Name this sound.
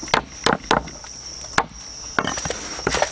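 chopping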